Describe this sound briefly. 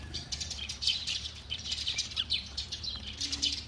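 A flock of Eurasian tree sparrows chirping busily.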